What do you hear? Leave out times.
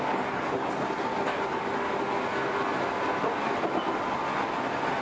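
JR 115 series electric train running at a steady speed: a steady whine from the traction motors and gears over continuous wheel-on-rail running noise.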